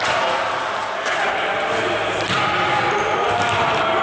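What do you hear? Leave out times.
Basketballs bouncing on a hardwood gym floor and hitting the rim during repeated three-point shots, echoing in a large gym, with voices talking throughout.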